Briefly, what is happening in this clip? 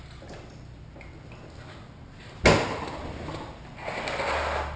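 Honda NT700V motorcycle being heaved up onto its centre stand.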